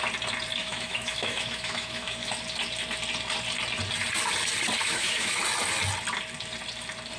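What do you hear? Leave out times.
Kitchen knife chopping on a wooden cutting board: irregular sharp knocks of the blade on the wood.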